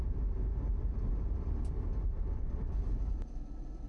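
Steady low rumble of engine and road noise inside a moving freight vehicle's cab. About three seconds in there is a single click, and the rumble drops noticeably.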